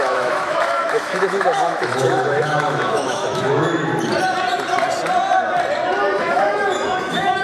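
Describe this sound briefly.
Voices of people talking during a basketball game, with the thuds of a basketball being dribbled on a hardwood gym floor.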